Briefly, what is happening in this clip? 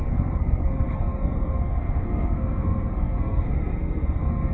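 Tractor engine idling steadily, its pitch wavering slightly now and then.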